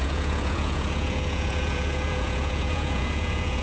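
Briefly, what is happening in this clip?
City bus diesel engine idling close by, a steady low rumble, with street traffic around it.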